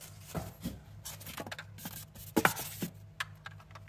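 Hands lifting an alloy model car out of its styrofoam packing tray and turning it over: scattered rubs, scrapes and light knocks of foam and metal, with one louder one about two and a half seconds in.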